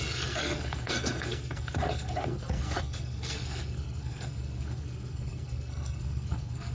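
Plastic packaging crinkling and rustling as a tightly wrapped model-kit decal sheet is worked free by hand, busiest in the first half, with two sharp clicks about two seconds in.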